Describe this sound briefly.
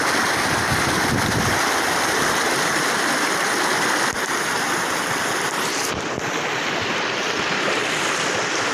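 Fast river water rushing through a rock chute and over granite slabs at a cascade.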